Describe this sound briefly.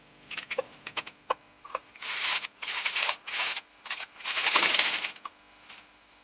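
Aluminium foil rustling and crinkling as it is pulled from its roll and crumpled by hand, in several short bursts.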